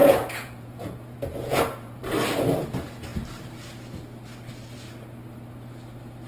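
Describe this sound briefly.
Steel trowel scraping and spreading thinset mortar on foam waterproofing board, in a run of short strokes.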